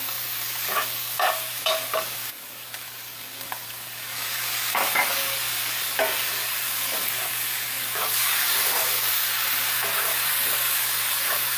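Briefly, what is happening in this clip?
Ground beef in taco seasoning and freshly added water sizzling in a cast-iron skillet, while a metal spoon stirs and scrapes through it, clicking against the pan now and then.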